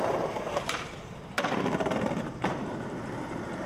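Skateboard wheels rolling over stone paving, with a sharp clack of the board about one and a half seconds in and lighter clicks before and after it, the rolling going on between them.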